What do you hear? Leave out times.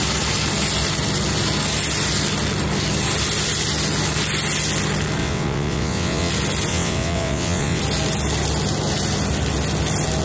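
Dosa batter sizzling steadily on a hot non-stick tawa as it is poured and spread in circles with a ladle.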